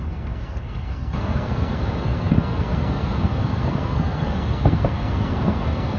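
Low, steady rumble of city ambience that grows louder about a second in, with a few soft knocks, the sharpest nearly two and a half seconds in.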